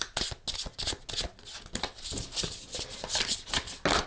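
A tarot deck being shuffled by hand: a quick, uneven run of soft card clicks and flicks as the cards slide against each other.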